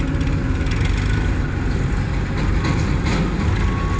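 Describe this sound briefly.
Diesel engines running steadily: a JCB 3DX backhoe loader close by and farm tractors hauling trolleys past it. A few sharp knocks or clanks are heard over the engine rumble.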